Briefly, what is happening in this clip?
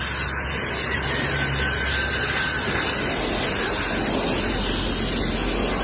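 Water spraying from a hose nozzle onto an air-conditioner coil's aluminium fins, a steady hiss.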